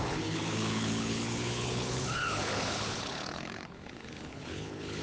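Motorcycle engine running at a steady pitch, dropping somewhat in level about four seconds in.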